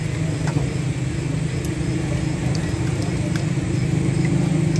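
Steady low mechanical hum of a running motor, with a few faint clicks.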